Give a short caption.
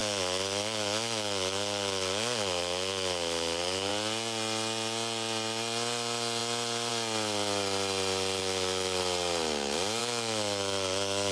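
A 1970s Homelite XL-12 two-stroke chainsaw cutting into a white oak log.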